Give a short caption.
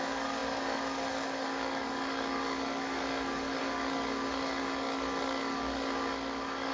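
A 1x30 belt sander running steadily alongside a shop vacuum while a high-speed steel lathe tool bit is ground against the belt. The high grinding hiss strengthens and eases several times as the bit is pressed on, repositioned and lifted.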